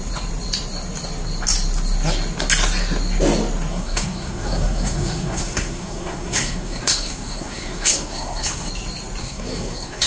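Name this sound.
chewing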